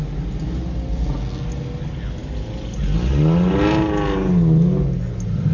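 A car engine revving: one quick rise and fall in pitch about three seconds in, then a smaller blip about a second later, over a steady low rumble of idling engines.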